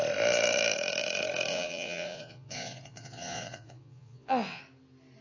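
A woman's long, loud burp held at a fairly steady pitch for nearly three seconds. A short vocal sound falling in pitch follows near the end.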